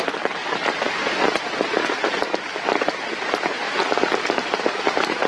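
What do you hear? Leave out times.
Steady rain falling on leaves and wet ground, a dense crackle of drops.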